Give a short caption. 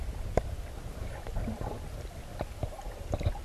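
Underwater sound picked up through a camera's waterproof housing: a steady low rumble of moving water with scattered small clicks and knocks.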